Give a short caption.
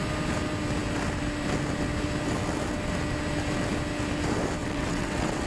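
Electric motor and propeller of a Quanum Observer FPV plane droning steadily in cruise at part throttle, heard from on board with a rush of air over the airframe.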